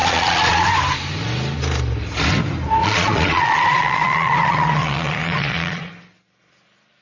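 A car engine revving up and down with tyres squealing, ending abruptly about six seconds in.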